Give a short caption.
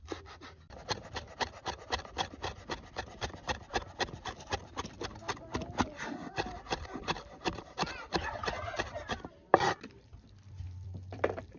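A cleaver chopping fresh herbs on a wooden cutting board.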